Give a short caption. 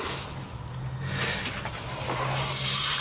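A man snoring in his sleep.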